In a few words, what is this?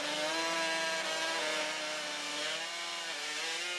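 ATV engine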